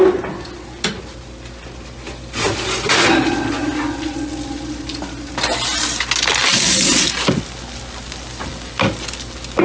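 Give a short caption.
Metal baking sheet knocking and scraping as it is taken out of the oven with an oven mitt and set down on the stovetop: a series of clanks.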